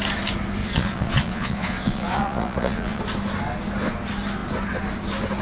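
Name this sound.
pencil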